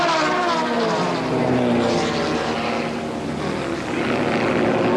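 Formula 2 racing cars at high revs passing in close succession. Their engine pitch falls as they go by, and near the end another car approaches with its pitch rising.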